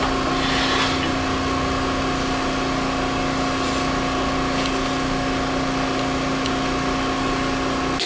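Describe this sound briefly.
Powermatic 3520 wood lathe running, a steady machine whine with a constant hum beneath.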